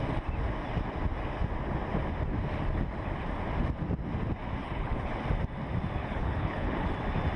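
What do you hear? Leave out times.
Wind rushing over the camera microphone at downhill speed, a loud steady roar with a low road rumble underneath.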